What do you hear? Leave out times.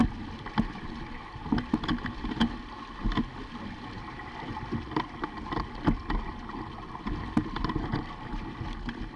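Sailing dinghy under way: steady water noise along the hull, with frequent irregular knocks and bumps.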